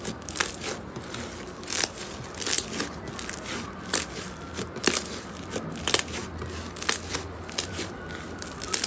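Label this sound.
slime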